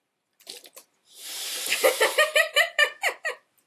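A hiss that builds for about half a second, then a run of high-pitched, rhythmic laughter, about five pulses a second, that stops shortly before the end.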